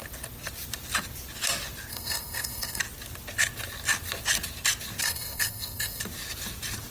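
Small clicks and scrapes of a nut being threaded on by hand onto the axle of a Husqvarna lawn mower's rear wheel, with one sharper click about one and a half seconds in.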